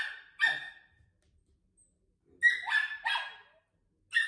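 Small dog barking in short, sharp, high barks: two near the start, three in quick succession about two and a half seconds in, and one more near the end.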